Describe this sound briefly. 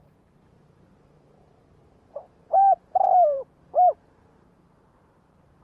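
Spotted dove cooing.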